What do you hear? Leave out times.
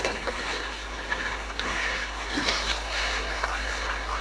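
Water slapping and sloshing against a boat's hull.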